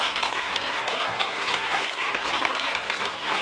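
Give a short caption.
Audience applauding: many hands clapping together, breaking out suddenly and holding steady.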